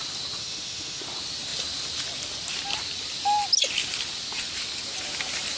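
A short, sharp, high squeak about three and a half seconds in, just after a brief lower whistle, the loudest sound here. Faint taps and rustles in dry leaf litter over a steady high hiss.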